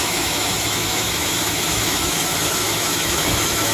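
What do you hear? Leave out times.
Band sawmill blade cutting lengthwise through a teak log, with the mill's motor running underneath.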